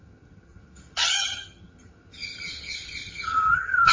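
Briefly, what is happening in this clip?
Indian ringneck parakeet calling: two harsh screeches and a stretch of raspy chatter, mixed with several clear whistled notes, most held steady, one higher and wavering.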